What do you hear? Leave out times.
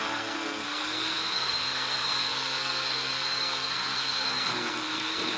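Harbor Freight corded electric chipper shredder running and chewing leafy branches fed into its hopper. Its high, steady motor whine sags in pitch and recovers several times as it takes each load, with a few short cracks of wood.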